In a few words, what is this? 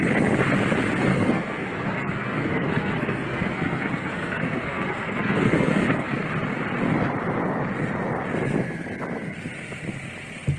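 wind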